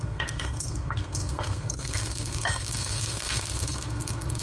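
Dry lentils and whole spices (urad dal, dal, cumin seeds, peppercorns, fenugreek) scraped off a plate with a wooden spatula and dropping into a metal kadai: scattered sharp clicks and ticks of seeds and grains hitting the pan and the spatula knocking on the plate.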